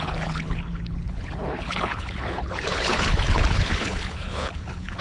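Kayak paddle strokes: a double-bladed paddle dipping and pulling through the water, splashing and dripping off the blades in several strokes about a second and a half apart.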